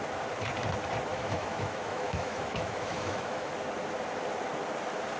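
A few short clicks and knocks of hands handling a DVR unit, the sharpest about two and a half seconds in, over a steady hiss.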